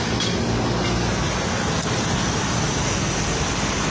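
Steady low vehicle rumble, with two faint clicks, about half a second and two seconds in.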